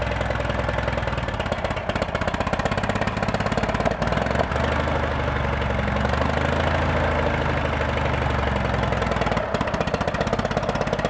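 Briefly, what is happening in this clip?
Case VAC tractor's four-cylinder gasoline engine running steadily while the tractor is driven slowly, its speed rising and falling slightly a few times.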